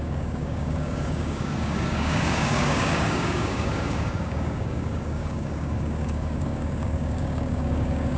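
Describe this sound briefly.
Steady low hum of a slowly driven vehicle's engine and road noise. Two swells of rushing noise rise and fall.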